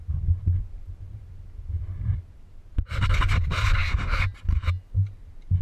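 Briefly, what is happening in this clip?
Heavy breathing of an injured, winded motocross rider picked up by his helmet-mounted camera after a hard crash, over an uneven low rumble and scattered knocks from the helmet and mic moving.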